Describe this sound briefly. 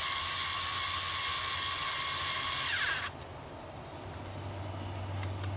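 Cordless drill-driver running as screws are driven into the plastic housing of a septic air pump.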